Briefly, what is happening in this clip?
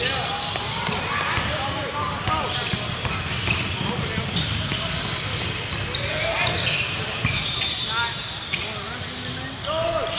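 Basketball game in a large gym: the ball bouncing on the hardwood floor, many short sneaker squeaks, and indistinct calls from players and spectators, all echoing in the hall.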